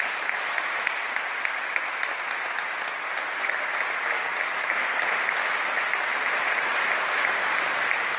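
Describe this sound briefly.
Large audience applauding at length in a big church hall, many hands clapping together.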